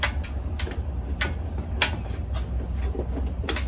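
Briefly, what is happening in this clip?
Scattered clicks, taps and scrapes of a hand screwdriver and small screws against a metal ceiling fan canopy as the screws are driven in by hand.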